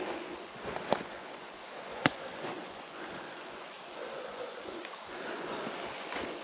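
Steady outdoor rushing hiss of forest ambience, with two sharp snaps: one about a second in and a louder one a little over two seconds in.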